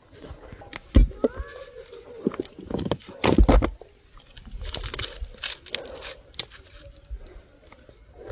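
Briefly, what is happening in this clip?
Hand tools striking rock as stone is broken up by hand.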